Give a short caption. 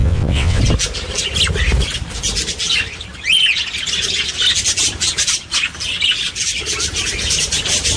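A group of budgerigars chattering in a cage.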